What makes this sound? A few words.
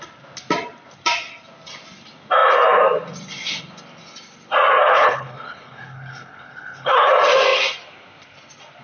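dog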